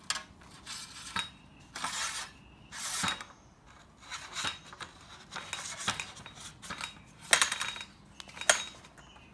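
A metal drive shaft being slid and worked back into an aluminium line-trimmer shaft tube: irregular metallic scraping and clinking in short bursts, with the sharpest clinks near the end.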